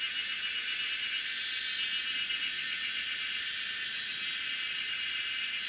Shuishang Ln., 桃米里, 南投縣 - Cicadas
Faced woods, Cicadas called
Zoom H2n MS+XY